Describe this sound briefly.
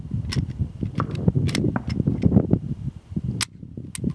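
Wind buffeting the microphone in gusts, with a few sharp clicks or snaps.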